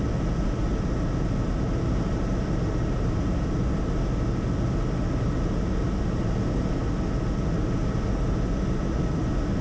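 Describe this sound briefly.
Tour helicopter's engine and rotors running steadily, heard from on board as a loud, even drone with a thin, steady high whine over it.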